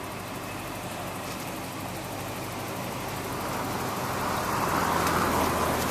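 A car engine running with a steady low hum, swelling louder about five seconds in and easing again.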